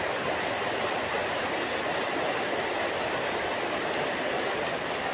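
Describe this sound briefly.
Heavy rain pouring down steadily, a dense, even hiss that does not let up.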